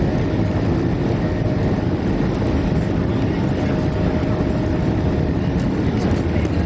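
Airbus A220-300's geared turbofan engines running, heard inside the cabin as a steady, even rumble with a faint steady whine that comes in about a second in.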